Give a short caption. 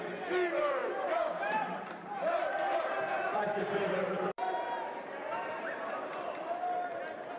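Live basketball game sound in an indoor arena.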